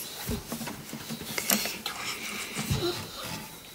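Soft knocks and small plastic clicks as Lego Dots tiles are pressed by hand onto a bracelet band lying on a table, with two firmer knocks about half a second in and near the end.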